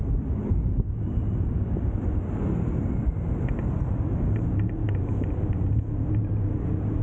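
Tuk-tuk's small engine running steadily while underway, with road and wind noise heard from on board. A few light clicks come in about halfway through.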